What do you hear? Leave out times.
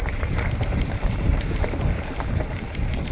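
Hardtail mountain bike (Marin Bobcat Trail 5) ridden over a dirt singletrack: a steady rumble of tyres on the trail and wind on the microphone, with frequent small clicks and rattles from the bike.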